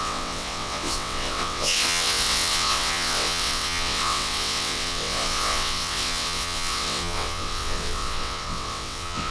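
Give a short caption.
Spicy onion-tomato masala gravy sizzling in a cast-iron kadai over a wood fire, stirred now and then with a wooden spatula.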